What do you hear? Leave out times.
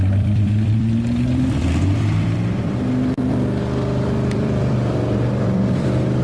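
SUV engine revving hard as it drives through a water-filled mud pit, its pitch climbing and falling several times with the throttle.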